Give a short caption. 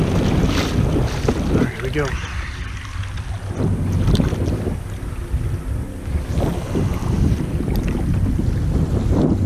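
Wind buffeting the microphone over choppy sea, with waves slapping and sloshing against a moving kayak's hull.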